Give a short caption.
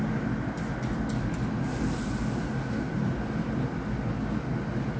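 Steady low room hum with faint strokes of a paintbrush working acrylic paint onto a cardboard box.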